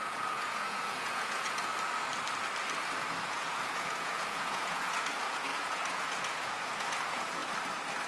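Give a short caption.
TT-scale model trains running on the layout: the steady whirr of small electric locomotive motors and wheels on track, with fine rapid clicking from wheels rolling over rail joints.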